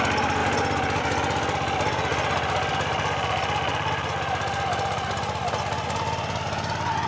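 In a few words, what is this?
power weeder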